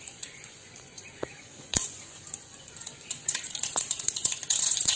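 Mustard seeds in hot oil in a non-stick saucepan, starting to splutter: a few scattered pops at first, then the crackling and sizzling grow denser and louder from about three and a half seconds in as the seeds begin to crackle.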